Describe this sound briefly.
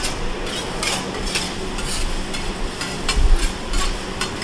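Metal spatulas rapidly clacking and scraping on a steel teppanyaki griddle as a hibachi chef chops and turns fried rice, over the sizzle of the food frying.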